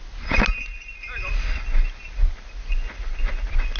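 A sharp knock about half a second in, a brief cry just after one second, then repeated low thumps and rustling on the body-worn camera as its wearer moves quickly.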